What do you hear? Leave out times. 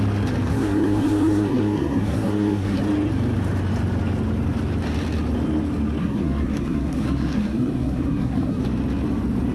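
Engines of a pack of open-wheel dirt-track race cars, heard from onboard one of them, running loudly and steadily.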